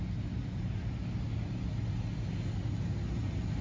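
Freight train rolling past close by: a steady low rumble of boxcars on the rails, under the drone of the diesel engine of a mid-train distributed-power locomotive working up the grade.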